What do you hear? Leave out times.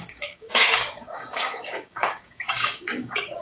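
Close-miked wet chewing, slurping and lip smacks of a person eating noodles, with many sharp mouth clicks and the odd clink of a fork on a steel plate.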